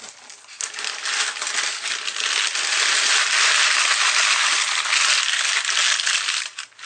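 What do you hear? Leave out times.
Crumpled brown kraft packing paper being pulled out of a cardboard box and crushed in the hands. It makes loud crinkling and rustling in long stretches, with a few brief pauses.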